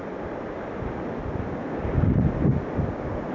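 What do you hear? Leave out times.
Wind buffeting the camera microphone in repeated gusts of low rumble.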